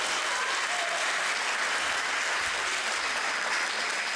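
Audience applauding, steady dense clapping, with a few brief voice sounds in the first second.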